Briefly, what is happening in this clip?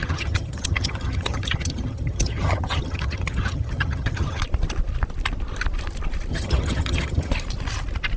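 Close-miked chewing and wet lip-smacking of saucy chicken and fried rice eaten by hand: a dense, irregular run of sticky clicks and squelches.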